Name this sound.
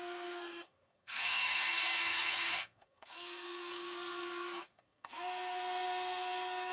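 RC excavator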